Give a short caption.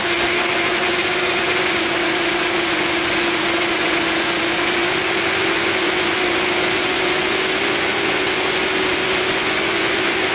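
Quadcopter's electric motors and propellers in flight: a steady buzzing whine that rises and dips slightly in pitch as the throttle changes, with a hiss of rushing air over it.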